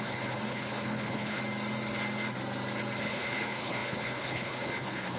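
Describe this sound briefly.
Big truck engines idling steadily, an even low drone with no revving.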